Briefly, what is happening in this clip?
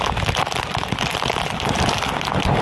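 Heavy storm surf from a cyclone-whipped sea breaking on the shore: a continuous noisy roar of crashing waves, with gusty wind rumbling and crackling on the microphone.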